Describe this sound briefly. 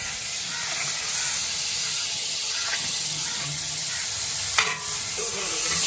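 Food sizzling and hissing steadily in a large metal cooking pot over a wood fire as it is stirred.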